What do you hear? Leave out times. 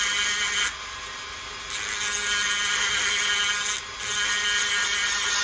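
Handheld rotary tool with a small burr running at a steady high whine while carving a coconut shell.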